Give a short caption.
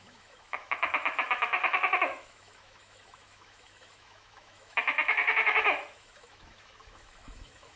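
Tokay gecko giving two rapid rattling chuckles.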